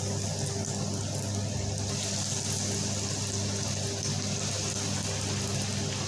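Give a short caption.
Breadcrumb-coated vegetable cutlets sizzling and crackling in hot oil in a frying pan.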